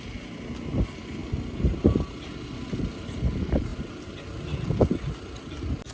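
Wind buffeting the camera microphone in irregular low rumbling gusts, the strongest about one, two and five seconds in.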